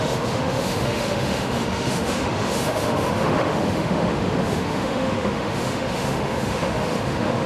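Hand rubbing strokes on a wood veneer panel, a series of short hissy swishes over a steady workshop hum.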